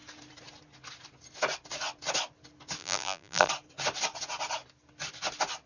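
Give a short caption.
Kitchen knife slicing leeks into thin rings on a wooden cutting board.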